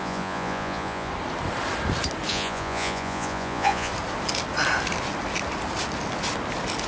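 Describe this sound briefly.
Hands digging in loose soil and roots around a buried glass bottle: scattered short scrapes, crumbles and knocks over a steady background hiss.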